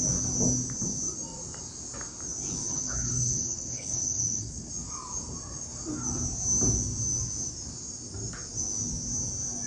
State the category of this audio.
Soundscapes > Nature